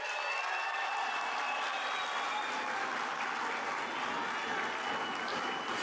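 Large hall audience applauding, breaking out suddenly and holding steady.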